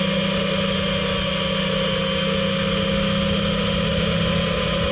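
5-inch FPV quadcopter's brushless motors and propellers running at a fairly even throttle: a steady buzzing hum with a high whine over it.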